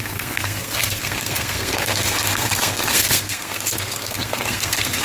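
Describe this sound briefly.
Steaks frying in hot oil in a pan: a steady sizzle with frequent sharp crackles and spatter pops. A low steady hum runs underneath.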